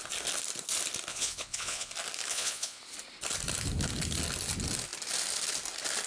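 White packing paper crumpling and rustling as it is unwrapped from a lightsaber hilt by hand. The rustle grows heavier, with a low rumble, a little after halfway through.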